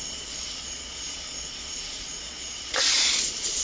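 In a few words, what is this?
animal hiss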